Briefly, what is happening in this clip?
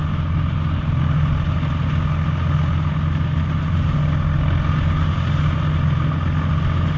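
A BM-Volvo tractor's diesel engine and the Dronningborg D1200 trailed combine harvester it pulls, running steadily as the combine threshes barley. The engine holds an even, unchanging pitch under load, with the combine's machinery humming over it.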